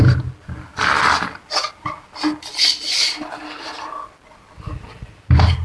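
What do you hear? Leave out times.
Plywood amplifier box being handled and turned over by hand.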